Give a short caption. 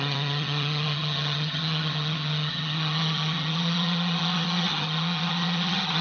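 A Suzuki Katana off-road 4x4's engine running hard and steadily.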